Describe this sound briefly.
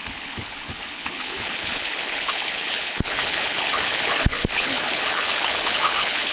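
Chicken pieces sizzling in hot oil in a shallow metal pan while a metal ladle stirs them, scraping against the pan.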